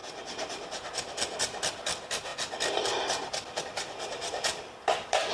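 A block of Parmesan rubbed back and forth over a flat handheld grater in quick, even rasping strokes. A few louder, sharper taps come near the end.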